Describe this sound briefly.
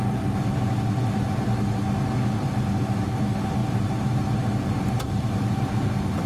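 Combine harvester's diesel engine idling steadily.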